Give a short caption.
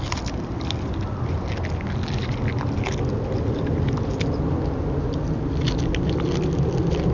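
Siberian husky chewing and biting into a whole raw mackerel: wet crunching with many short irregular clicks as the teeth work through the fish, over a steady low rumble.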